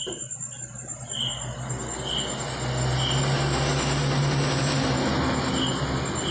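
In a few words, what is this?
chirping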